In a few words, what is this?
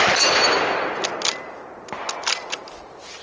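rifle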